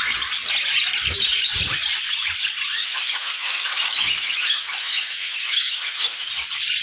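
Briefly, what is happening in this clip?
A flock of budgerigars chattering and warbling continuously, a dense high twittering that dips briefly a couple of times.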